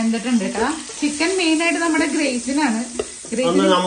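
Masala chicken pieces sizzling as they fry in oil in a nonstick pan, turned with a wooden spatula, with a voice going on over the frying.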